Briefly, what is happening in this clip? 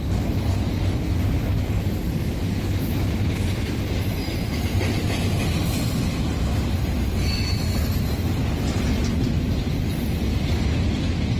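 Double-stack container well cars of a BNSF intermodal train rolling past close by: a steady, loud rumble of steel wheels on rail.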